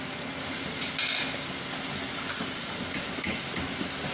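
Light metal clicks and clinks from hands working the brake hose fitting on a car's disc brake caliper, with a quick run of sharp ticks about three seconds in.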